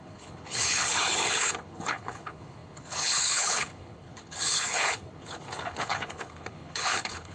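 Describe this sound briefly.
The carbon-steel blade of an automatic knife shaving a wooden stick.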